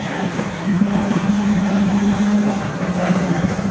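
Suzuki DF 9.9BS two-cylinder four-stroke outboard running at low revs with its leg in a test barrel of water, just shifted into forward gear through the new remote throttle-and-shift cables; the steady engine note grows louder about a second in as the propeller takes up load.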